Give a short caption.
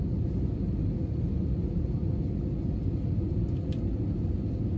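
Airbus A320 cabin noise during descent for landing: a steady low rumble of engines and airflow, with a faint steady hum.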